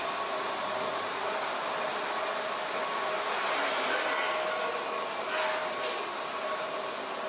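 Steady mechanical rushing noise with a faint steady hum, and a couple of faint clicks near the end.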